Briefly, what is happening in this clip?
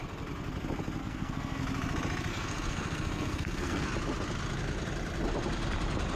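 Small engine of a tuk-tuk (auto-rickshaw) running on the move.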